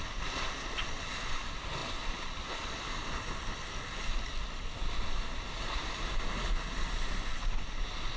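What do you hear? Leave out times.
Sea waves breaking and washing over shoreline rocks in a steady rush that swells and falls, with low wind rumble on the microphone.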